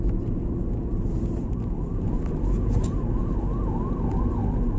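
Steady low rumble inside a moving car's cabin, with a faint siren wailing up and down about three times a second from about one and a half seconds in until near the end.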